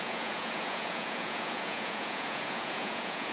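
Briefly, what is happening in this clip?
Heavy tropical rain pouring steadily in a dense, even hiss.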